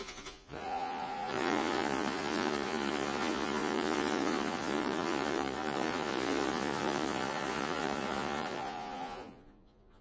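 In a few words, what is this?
money counter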